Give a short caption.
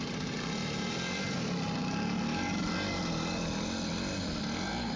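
Single-cylinder gasoline two-stroke engine (a DLE-55) of a large RC model plane running at high throttle through the takeoff run and climb-out.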